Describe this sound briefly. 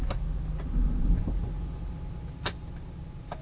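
Hyundai Terracan's 3.5 V6 engine running at low revs, heard from inside the cabin as a low rumble.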